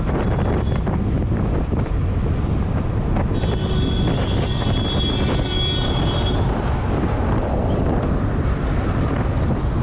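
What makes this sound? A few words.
wind noise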